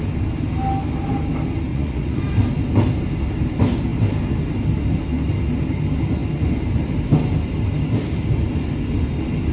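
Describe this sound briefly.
Passenger train running, heard from inside the coach: a steady low rumble of wheels on track.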